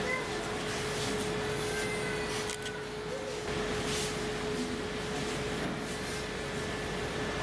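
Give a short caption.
Loud, noisy room sound with indistinct background voices, and a steady high hum running through it.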